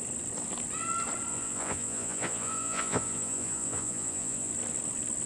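Steady high-pitched drone of insects in a summer weed field. Over it come a few soft rustles and footsteps of someone moving through tall weeds, and two short chirps about a half and two and a half seconds in.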